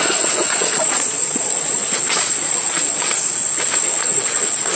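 Steady high-pitched insect chorus, a constant shrill tone over a hiss, with scattered soft clicks and rustles.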